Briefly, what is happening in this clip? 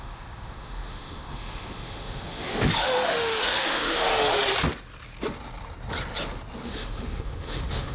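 Large 8S brushless RC monster truck driven in three bursts, its motor whine rising and falling with the throttle, with a few sharp knocks from hitting the ramp and landing.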